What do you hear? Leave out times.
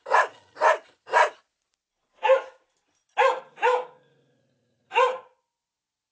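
Dog barking.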